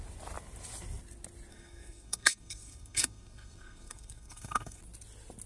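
A ring-pull metal food can being opened by hand: a sharp pop about two seconds in, then a second click a little under a second later as the lid is torn back. Handling and rustling noise runs around it.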